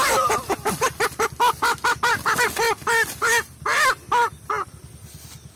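A rooster squawking as it is grabbed and picked up: a rapid run of loud, harsh calls, about three a second, for nearly five seconds, then stopping abruptly.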